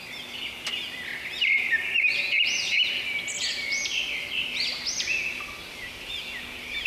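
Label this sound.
birds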